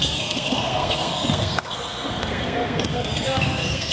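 Basketball game sounds on a hardwood gym court: a ball being dribbled, players' feet on the floor and indistinct voices of players and onlookers. A sharp click a little under two seconds in.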